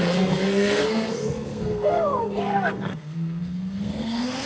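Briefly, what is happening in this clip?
Toyota Supra's engine revving hard while its tyres squeal as it slides.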